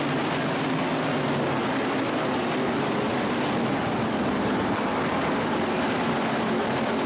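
A pack of IMCA Hobby Stock race cars running hard around a dirt oval: many engines at once, making a loud, steady, layered drone.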